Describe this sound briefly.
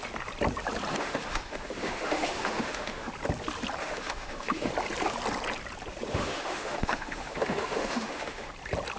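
Bonafide SS107 fishing kayak being paddled: water splashing and dripping off the paddle with each stroke, with occasional sharp knocks.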